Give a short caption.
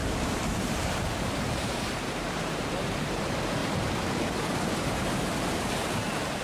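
Sea surf breaking and washing over a rocky shoreline, a steady rush of waves that swells and eases.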